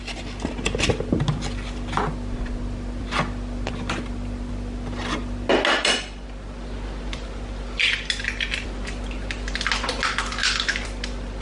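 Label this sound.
kitchen utensils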